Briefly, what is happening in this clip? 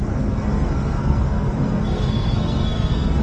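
City street traffic with a steady low rumble.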